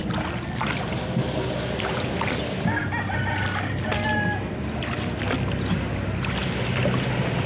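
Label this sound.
rooster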